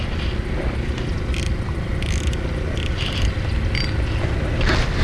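Steady low wind rumble on the microphone, with a few faint clicks and rustles as a spinning rod and reel are handled.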